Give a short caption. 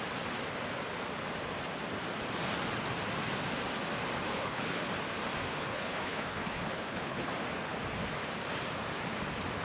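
Rough sea surf washing and breaking steadily on a rocky shore.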